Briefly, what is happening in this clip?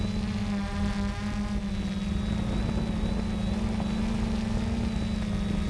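3DR Solo quadcopter's motors and propellers buzzing steadily, heard from its camera on board.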